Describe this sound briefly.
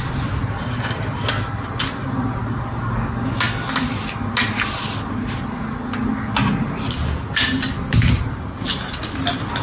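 Light plastic clicks and taps at irregular intervals from handling a toy washing machine.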